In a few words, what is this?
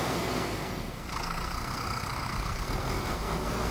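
firecrackers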